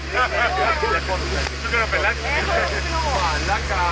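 Several people talking over a car's steady low hum, which does not change.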